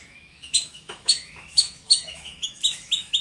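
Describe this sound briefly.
White-rumped shama singing: a run of short, sharp notes that quickens to a rapid series.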